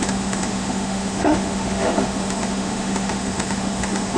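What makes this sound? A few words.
computer mouse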